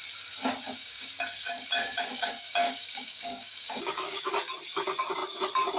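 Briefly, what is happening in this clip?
Beef pieces sizzling in hot oil with browned onions, ginger and garlic in an aluminium pot, while a wooden spoon stirs and scrapes against the pot in quick clicks.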